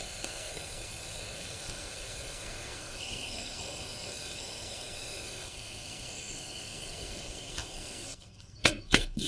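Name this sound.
aerosol spray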